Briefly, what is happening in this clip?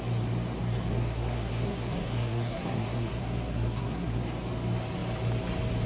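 Steady low machine hum, like a running appliance.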